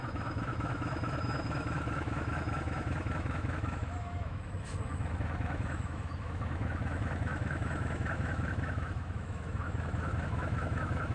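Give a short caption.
GE U15C (35 Class) diesel-electric locomotive's V8 diesel engine running steadily as it moves slowly over the track with its train, a low engine hum throughout.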